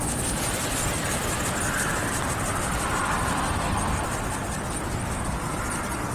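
Strong wind buffeting the microphone: a steady, even noise heaviest in the low end.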